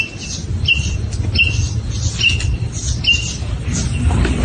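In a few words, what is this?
bird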